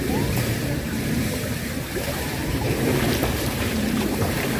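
Swimming-pool water lapping and sloshing at the pool edge as a swimmer moves through it, with wind buffeting the microphone as a steady low rumble.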